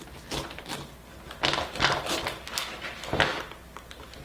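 Kitchen knife cutting into a durian's thick spiky husk along its seam: several short, crunchy crackles as the blade works through the rind.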